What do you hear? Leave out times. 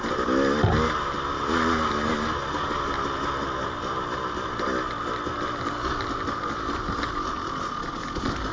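KTM 300 XC-W two-stroke dirt bike engine being ridden, its revs rising and falling over and over.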